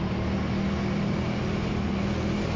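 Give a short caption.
Go-kart's small single-cylinder petrol engine running hard, heard from on board.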